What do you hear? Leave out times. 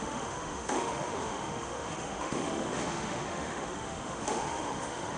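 Tennis ball struck back and forth by racquets in a rally.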